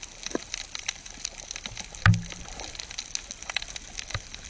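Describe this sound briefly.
Underwater reef ambience heard through a GoPro housing: a steady, irregular crackle of sharp clicks, typical of snapping shrimp.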